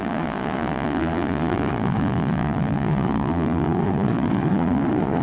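F-14 Tomcat fighter jet's twin engines: loud rushing jet noise that grows steadily louder, with a rising tone over the last couple of seconds.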